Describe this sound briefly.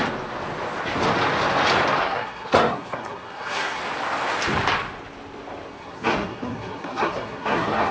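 Liebherr LH60 material handler's clamshell grab digging crushed stone out of a steel rail wagon: stone grinding and rattling against the wagon's steel, broken by several sharp metal clanks.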